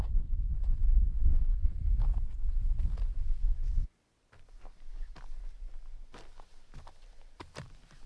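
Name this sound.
sigh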